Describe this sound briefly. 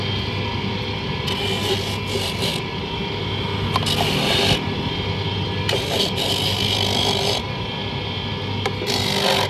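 Electric coconut grater's motor running steadily.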